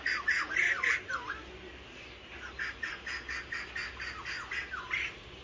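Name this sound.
bird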